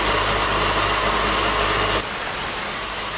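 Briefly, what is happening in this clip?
Band sawmill running and sawing a log.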